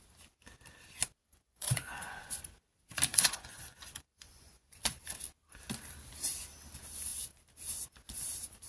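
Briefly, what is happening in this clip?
Paper being handled by hand: crinkling, rustling and rubbing in irregular bursts.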